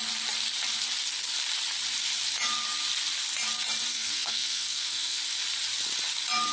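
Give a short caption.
Sliced onions, green chillies and curry leaves sizzling in hot coconut oil in a black kadai while a metal spoon stirs them, knocking and scraping against the pan several times, some knocks with a brief metallic ring. The onions are being sautéed toward light brown.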